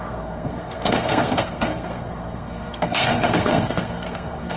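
Plastic clicks and rattles from an HP Color LaserJet printer as its front door is opened and the toner cartridge drawer is pulled out, with one sharp loud clack about three seconds in.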